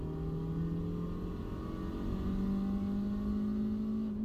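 Turbocharged 1.3-litre Campro engine of a Proton Saga FLX pulling hard under acceleration, heard from inside the cabin. Its note climbs steadily as the revs rise through the gear, with a brief wobble near the end.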